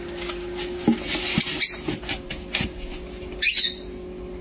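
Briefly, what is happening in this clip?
Pet parrot giving short, sharp chirps and squawks, about half a dozen scattered through, over a steady low hum.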